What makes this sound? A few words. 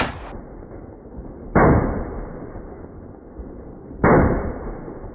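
machine gun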